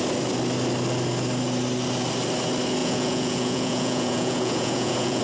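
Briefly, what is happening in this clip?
Antonov An-38-100's twin Honeywell TPE331 turboprop engines at takeoff power, heard from inside the cabin through the takeoff roll and climb-out.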